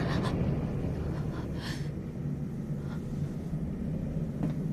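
Steady low rumbling drone from a horror film soundtrack, with a few faint clicks and a short hiss about two seconds in.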